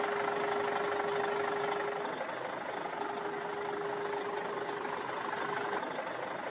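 Truck engine running steadily at idle. A constant hum drops out twice and comes back.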